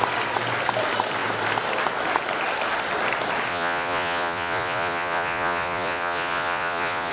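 A room full of guests applauding, a loud, dense patter of many hands clapping.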